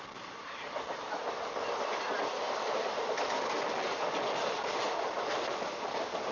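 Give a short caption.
Passenger train coach running at speed, its wheels clattering over the rail joints with a steady rushing noise underneath.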